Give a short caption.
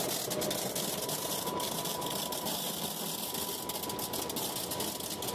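Optical grape destemmer-sorter running steadily, a continuous machine noise with a thin steady tone and rapid irregular clicking as the berries pass through.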